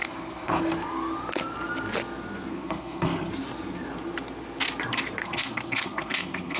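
Pump spray bottle of butter spray spritzing onto an ear of corn: a couple of sharp clicks about half a second in, then a quick run of short spritzes, about four or five a second, in the second half.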